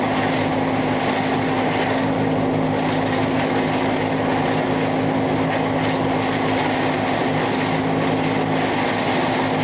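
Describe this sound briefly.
Allis-Chalmers 190XT tractor pulling a Gehl 750 forage harvester chopping corn, heard close up from the harvester: the engine runs under load under the steady whine and rush of the harvester.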